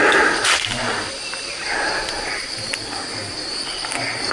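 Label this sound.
insects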